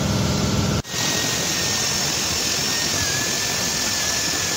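Lincoln MKX running, heard from underneath the car, with an even low pulse. About a second in, the sound cuts out abruptly and gives way to a steady rushing noise with a faint high whine.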